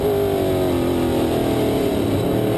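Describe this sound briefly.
Race car engine heard from inside the cockpit, its pitch climbing under throttle along each straight and dropping off sharply at the lift for the turn.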